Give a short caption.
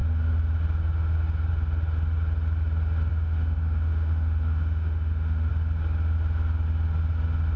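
Cessna 172N's four-cylinder Lycoming O-320 engine and propeller running as a loud, steady low drone that does not change in pitch or power.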